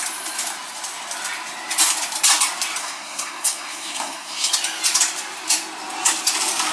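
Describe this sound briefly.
Tiler's trowel scraping and clinking in a metal basin of cement mortar and on a ceramic wall tile.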